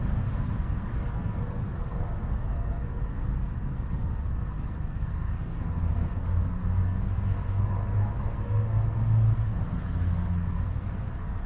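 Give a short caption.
Steady road traffic, with cars and trucks driving past one after another and swelling louder as the heavier ones go by.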